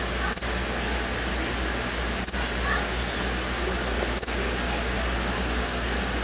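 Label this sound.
chirp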